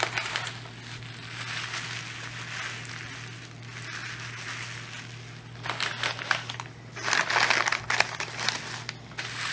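Plastic bubble wrap and packing paper crinkling and rustling as bubble-wrapped parts are handled and lifted out of a padded case, louder between about six and eight seconds in.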